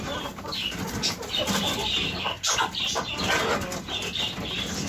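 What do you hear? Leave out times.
A Mukhi pigeon shifting on its straw nest: wing flutters and rustling, crackling twigs.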